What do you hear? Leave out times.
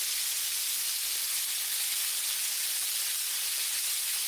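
Chicken drumsticks deep-frying in hot oil in a wok: a steady, dense sizzle of bubbling oil.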